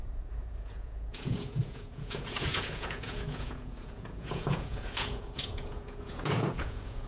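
Ballpoint pen scratching on paper in short irregular strokes, with light paper rustling, and a louder bump near the end.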